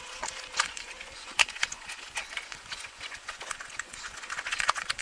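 A thin liquid-latex mould being peeled off a log's bark, giving irregular small clicks and crackles.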